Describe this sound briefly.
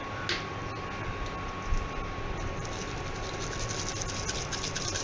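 Dried oregano and chili flakes shaken from a spice shaker bottle onto bread in a frying pan.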